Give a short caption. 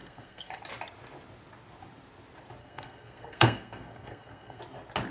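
Steel parts of a 1940 Hercus lathe saddle clicking and knocking together as the cross-slide feed screw and its bracket are fitted by hand. A handful of sharp knocks.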